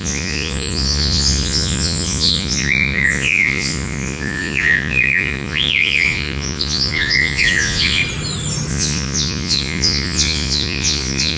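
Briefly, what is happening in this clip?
Small birds chirping and twittering, many short calls overlapping, over a low steady hum.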